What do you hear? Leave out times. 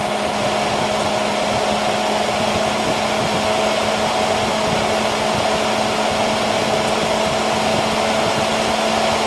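Dell BTX CPU cooling fan running at high speed with the CPU at full load: a steady rushing whoosh of air with a hum under it. It speeds up gradually, its pitch and loudness rising slowly as the processor heats.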